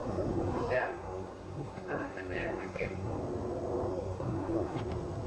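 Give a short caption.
Indistinct talking of several people in a room.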